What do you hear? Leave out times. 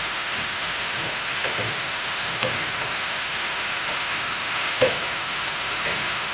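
A stir-fry of vegetables sizzling in a hot skillet, a steady hiss, with a few light knocks as two wooden spatulas toss the food against the pan.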